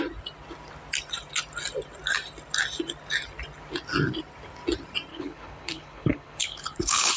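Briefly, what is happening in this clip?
Close-miked wet chewing of spicy papaya salad: irregular smacking and crunching mouth sounds, one after another.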